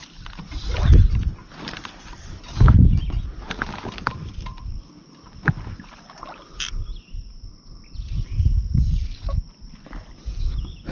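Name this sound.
fly casting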